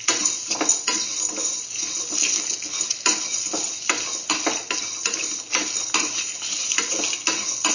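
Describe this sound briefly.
Sliced onions and whole spice seeds sautéing in hot oil in a metal pan: a steady sizzle under repeated, irregular scrapes and taps as a spatula stirs them against the pan.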